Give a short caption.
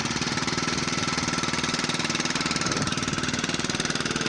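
Long-tail outboard motor of a small river boat running steadily under way, loud and unchanging in pitch.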